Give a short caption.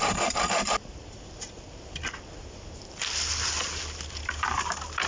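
Small hand bow saw cutting through a thin birch pole in quick back-and-forth strokes, in two runs with a short break between.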